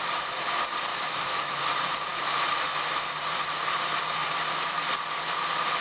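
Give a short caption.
Loud wind noise buffeting a camera sealed in a waterproof case on the outside of a Pontiac Fiero at track speed.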